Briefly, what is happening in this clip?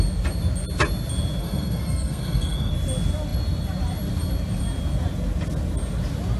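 Steady low rumble of a slow-moving steam-hauled excursion train, heard from the open coach coupled behind the tender of Class 8620 steam locomotive No. 8630, with people's voices faint in the background.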